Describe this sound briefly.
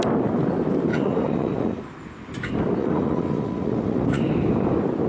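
Class 60 diesel locomotive hauling a loaded stone train towards the listener, its engine and the rolling wagons making a steady rumble.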